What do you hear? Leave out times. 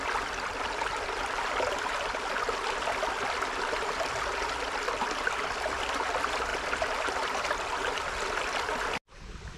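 A shallow stream running steadily, with water noise throughout.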